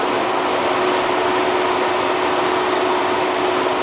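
Saab 9-3 V6 turbo engine, fitted with a bigger turbo, running steadily at idle in the open engine bay: an even whirring hum with one held tone.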